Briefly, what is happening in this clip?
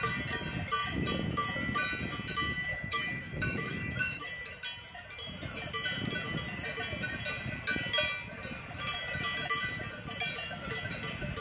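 Many cowbells clanging and ringing together, unevenly and without a break, on a herd of cows walking along.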